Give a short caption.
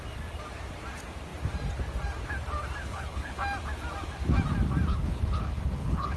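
Waterfowl calling.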